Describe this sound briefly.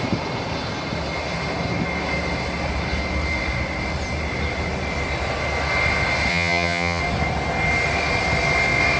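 Airbus A320 jet engines running at low taxi power as the airliner taxis and turns on the runway.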